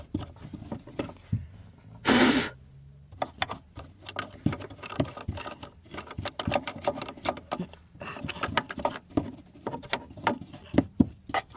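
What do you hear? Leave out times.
A paintbrush scrubbing dirt off the top of a car's fuel pump and fuel tank: many short, dry, scratchy brush strokes, with three louder sudden sounds along the way.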